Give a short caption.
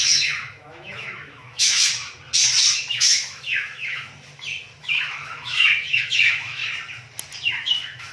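Pet budgerigar chirping: a busy, continuous run of short, high calls, with a low steady hum underneath.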